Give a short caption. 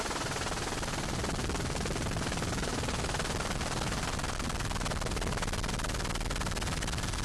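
Steady, dense, rattling noise of an aircraft's engine and rushing air, heard from on board during a low filming flight.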